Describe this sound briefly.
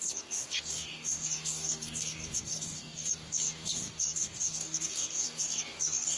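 Wild songbirds chirping.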